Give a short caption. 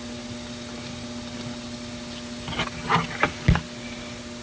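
Transmission fluid being poured from a plastic jug into a plastic funnel.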